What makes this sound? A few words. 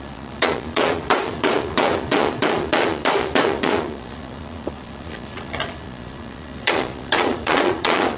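hammer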